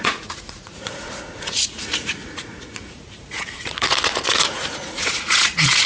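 Thin, plastic-coated playing cards being handled and flicked: one sharp snap just after the start, a quiet stretch, then a quick run of papery clicks and rustles in the last two seconds as the cards are riffled and bent.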